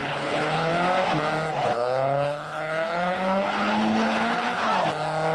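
Toyota AE86 Corolla's twin-cam four-cylinder engine revving hard as the car drifts. It climbs in pitch, drops about two seconds in, climbs again and falls away near the end, over a hiss of tyre noise.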